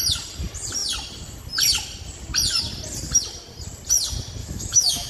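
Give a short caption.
Smooth-coated otters chirping.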